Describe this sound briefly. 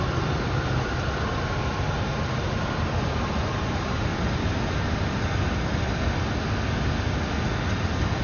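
Steady low rumble inside a Boeing 747-400 freighter's flight deck on approach: engine and airflow noise heard in the cockpit.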